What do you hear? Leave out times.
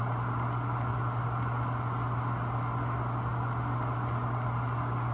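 A steady low mechanical hum that does not change, with faint rapid ticking over it.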